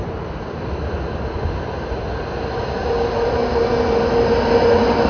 Soundscapes > Urban
A tram passing the recorder in a roundabout. The sound of the tram accelerating can be heard. Recorded on a Samsung Galaxy A54 5G. The recording was made during a windy and rainy afternoon in Tampere.
city, accelerating, tram